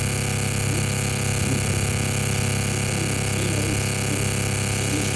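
Laser engraving machine running, a steady machine hum with fan noise.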